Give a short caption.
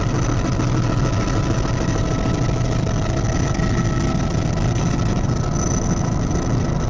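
Helicopter engine and rotor noise heard inside the cabin: a loud, steady drone with several constant high tones over it.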